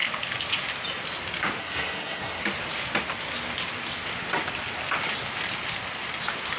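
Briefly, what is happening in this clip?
Steady hiss of rain.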